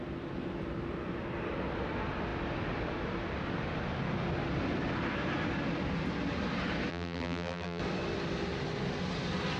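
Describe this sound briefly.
British Airways Embraer E190's twin GE CF34 turbofan engines on the landing rollout. The jet roar with a steady low engine hum swells as the aircraft comes past.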